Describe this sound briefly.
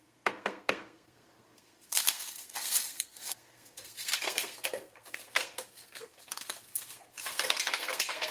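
Kitchen sounds of making iced tea: a run of clinks and knocks from dishes and utensils.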